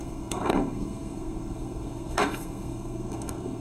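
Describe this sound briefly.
Sharp metal clicks and taps as a screwdriver works among the steel parts of a 1920s Monroe mechanical calculator: about five louder clicks and several faint ticks over a steady low hum.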